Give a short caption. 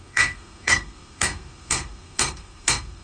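Blacksmith's hand hammer striking red-hot steel on an anvil, each blow ringing sharply.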